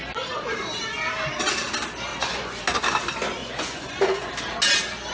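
Busy restaurant din: background voices and children's chatter, with ceramic dishes and chopsticks clinking. A few sharp clinks come in the second half, and the loudest, a ringing one, comes near the end.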